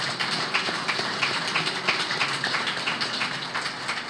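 Applause from a group of people, many hands clapping together at once, easing slightly near the end.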